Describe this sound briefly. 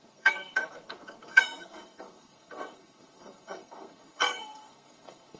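Metal hand tool clinking against the steel frame of a three-bottom plow: a handful of sharp, ringing clinks with softer taps between.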